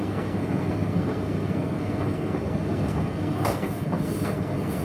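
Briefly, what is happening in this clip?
Indesit IDC8T3 condenser tumble dryer running: a steady rumble and hum of the motor and turning drum.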